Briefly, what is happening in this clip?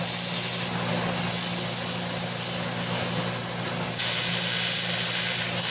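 Electric arc welding aluminum tubing onto an aluminum radiator: a steady hiss with a low, even hum underneath, unbroken throughout.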